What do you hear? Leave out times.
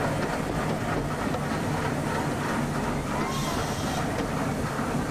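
Miniature park railway train running, heard from an open passenger carriage: the steady rumble of the carriage rolling on its rails.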